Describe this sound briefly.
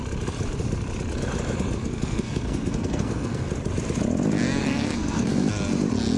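KTM EXC 250 TPI two-stroke dirt bike engine under riding load, the throttle worked on and off.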